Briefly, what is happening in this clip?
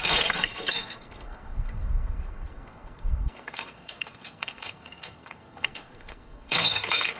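A steel chain and shackles clinking and rattling under a hanging scale as a small 3D-printed test piece is loaded to the point of breaking.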